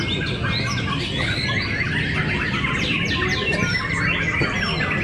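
Many caged white-rumped shamas (murai batu) singing at once: a dense, overlapping chorus of quick whistles, trills and chattering notes.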